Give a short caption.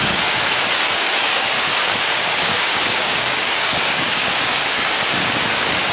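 Heavy rain pouring down on a weeping willow's leaves and the ground: a loud, steady, even hiss with no letup.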